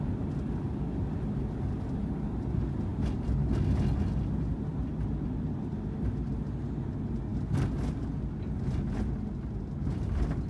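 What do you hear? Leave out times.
Steady low rumble of a moving car's engine and tyres, heard from inside the cabin.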